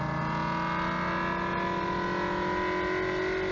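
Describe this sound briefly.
Shelby GT500's V8 under hard acceleration.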